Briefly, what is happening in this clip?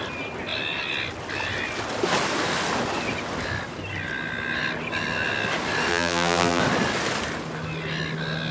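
Surf washing over the rock shelf with wind on the microphone, while seagulls call in short repeated cries in three bursts.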